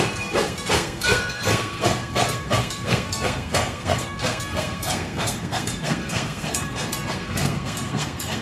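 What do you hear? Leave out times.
Detroit & Lima Northern 4-4-0 steam locomotive venting a hiss of steam.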